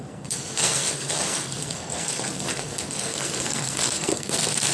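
Crinkling and rustling of a clear plastic garment packet being picked up and handled, irregular, with a few sharp crackles, starting about half a second in.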